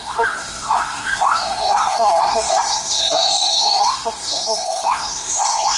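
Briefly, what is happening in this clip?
Tropical rainforest animal chorus: many overlapping calls, short rising whistles and rapid trills, with no single caller standing out.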